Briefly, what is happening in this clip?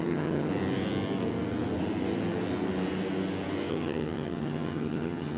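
A pack of 150cc four-stroke underbone racing motorcycles running hard together, several engines overlapping and rising and falling slightly in pitch as they ride through the corners.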